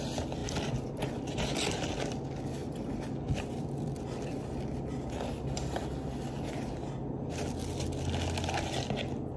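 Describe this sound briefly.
Close-up eating and drinking sounds: chewing, sips, and a plastic spoon scraping and tapping in a paper cup of broccoli cheddar soup. These come as scattered short clicks and rustles over a steady background hum.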